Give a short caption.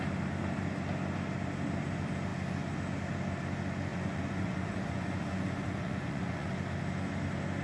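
Heavy diesel engines of a hydraulic mining excavator and a rear-dump haul truck running steadily in a deep, even drone.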